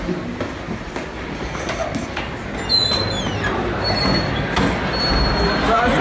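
Footsteps on a polished tile floor with several short, high squeaks from about halfway through, one sliding down in pitch: sneaker soles squeaking on the floor.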